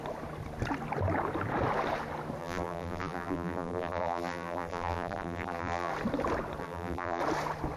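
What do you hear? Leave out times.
Oars stroking through the water beside an inflatable boat.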